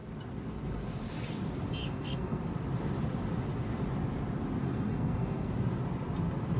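Steady rumble of a car driving on a paved road, heard from inside the cabin: engine and tyre noise. A brief hiss comes about a second in, followed by a couple of short ticks.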